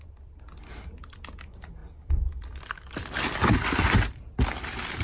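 Clear plastic bags wrapped around a pair of trainers crinkling as they are handled, with scattered light clicks and a few soft bumps. The crinkling is loudest from about two seconds in until about four and a half seconds in.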